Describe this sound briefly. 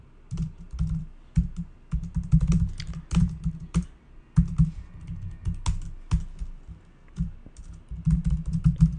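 Typing on a computer keyboard in quick runs of keystrokes broken by short pauses.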